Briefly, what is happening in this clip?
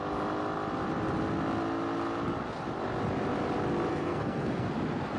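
Suzuki Raider R150 motorcycle's single-cylinder engine running under way.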